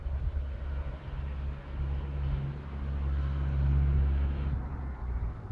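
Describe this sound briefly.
Beiben V3 dump truck's engine running with a steady low hum while its HYVA telescopic hydraulic cylinder raises the tipper body.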